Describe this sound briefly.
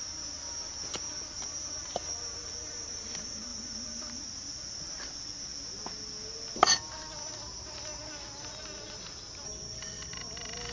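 A steady, high-pitched insect chorus drones throughout. Over it come scattered sharp clicks and knocks.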